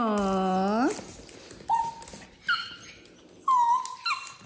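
Small dogs whining: first a loud, drawn-out cry that dips in pitch and rises again, lasting about a second, then a string of short, high-pitched whines spaced about a second apart.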